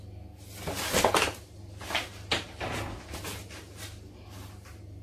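Kitchen handling noises as a flour bag is folded shut and items are moved on the worktop: a series of short rustles and knocks between about one and three and a half seconds in, the first the loudest.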